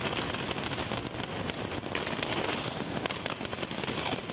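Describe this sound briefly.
Fireworks display: a dense, continuous barrage of pops and crackles from many shells bursting over one another.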